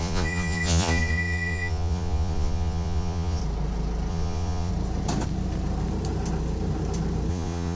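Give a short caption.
Inside a DMV, a dual-mode bus/rail vehicle.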